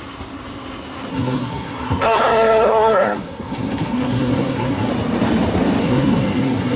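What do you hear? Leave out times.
Train passing close by.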